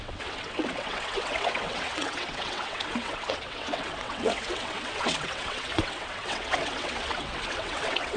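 Water lapping and gurgling against the rocks at the shoreline, a steady wash with many small irregular splashes and clicks.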